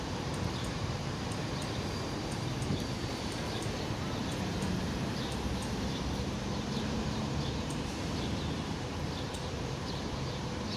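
Steady city street noise: low traffic rumble beside a tram, with faint short high chirps or clicks scattered throughout.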